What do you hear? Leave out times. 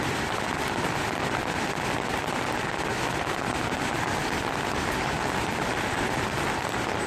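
Steady rain falling on trees and foliage: a dense, even patter of countless drops.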